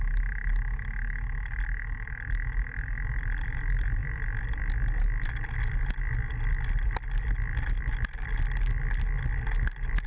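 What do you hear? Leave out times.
Bicycle riding over a gravel road, heard through a bike-mounted action camera: a loud, steady low rumble of wind and road vibration.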